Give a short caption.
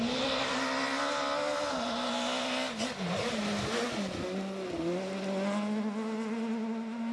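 Rally cars driving flat out on gravel, one after another. Their engines climb in pitch and drop back at each gear change, over the hiss and spray of tyres throwing up gravel.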